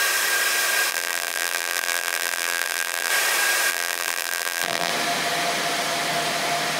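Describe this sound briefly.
A cordless circulator stand fan with a BLDC motor running, a steady rush of air with faint whining tones.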